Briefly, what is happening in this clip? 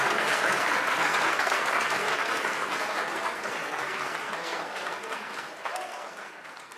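Audience applauding steadily, with a few voices calling out.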